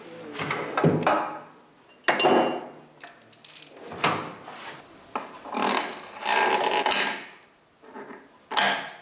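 Metal hand tools knocking and clanking against metal in irregular strikes, several of them ringing briefly.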